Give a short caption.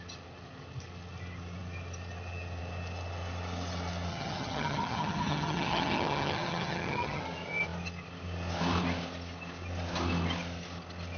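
Zero-turn riding mower running as it crosses a lawn, heard through a security camera's microphone.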